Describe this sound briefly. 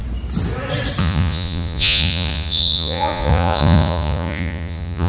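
Basketball game in a large gym: the ball bouncing on the hardwood court in repeated sharp thuds, with players' voices calling out, all echoing in the hall.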